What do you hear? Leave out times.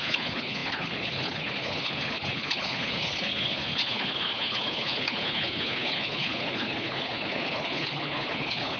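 Automatic terry towel sewing machine running: a steady mechanical din with a few sharp clicks at irregular moments.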